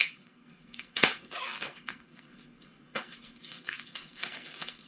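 Funko Soda tin cans being popped open by hand: several sharp metallic clicks and scrapes as the metal lids come off, the loudest about a second in, with plastic wrapping crinkling in between.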